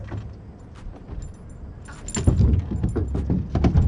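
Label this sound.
boat deck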